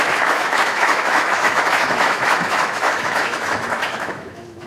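Audience applauding, fading out about four seconds in.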